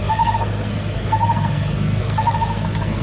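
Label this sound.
bird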